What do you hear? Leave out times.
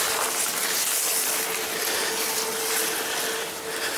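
Wind buffeting the microphone in gusts, with reeds and bushes rustling. A steady low hum runs underneath.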